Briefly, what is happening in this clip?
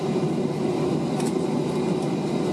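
Steady engine rumble of a Boeing 737 at taxi, heard from inside the passenger cabin.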